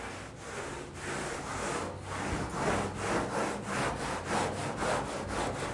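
Cloth rag rubbing back and forth over a truck's sheet-metal door panel, wiping in boiled linseed oil, in quick scrubbing strokes about three a second.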